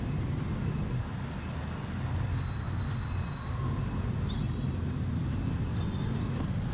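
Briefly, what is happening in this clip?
Steady road-traffic noise.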